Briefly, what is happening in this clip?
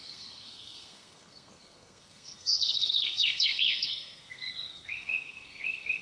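A songbird singing.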